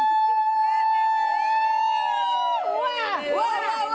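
A woman's high celebratory cry held on one steady note for about two and a half seconds, with other women's voices calling and gliding beneath it. A burst of several voices calling out follows near the end.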